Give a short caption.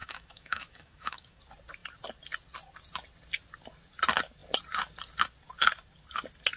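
Close-up crunching and chewing of dry, uncooked Ppushyeo Ppushyeo snack ramen noodles, eaten raw. It comes in clusters of sharp crunches, several times over, with sparser crackles between.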